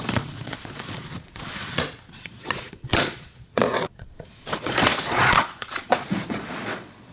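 Plastic wrapping on a rolled area rug being cut with scissors and pulled away: crinkling and tearing in irregular bursts, with a few sharp snaps, the loudest about three seconds in.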